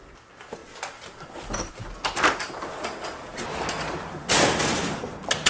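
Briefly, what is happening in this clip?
A metal security screen door being handled: light knocks and clicks.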